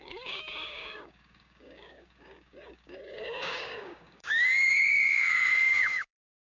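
Rough grunting and squealing from a voice, then a loud, high-pitched scream held for nearly two seconds that cuts off abruptly.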